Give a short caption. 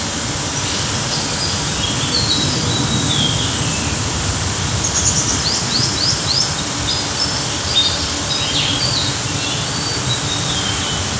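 Weaverbirds chirping and chattering in a tree.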